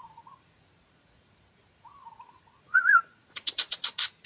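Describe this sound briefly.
A bird chattering.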